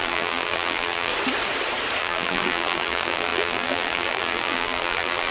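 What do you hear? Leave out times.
Shallow stream running over rocks and stones: a steady rush of flowing water.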